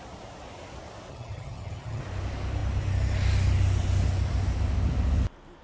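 A steady rushing noise, then a low, steady engine rumble that swells up about two seconds in and cuts off abruptly a little past five seconds.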